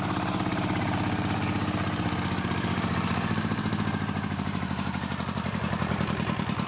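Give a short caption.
Single-cylinder horizontal diesel engine of a tubewell pump set running with rapid, even firing knocks.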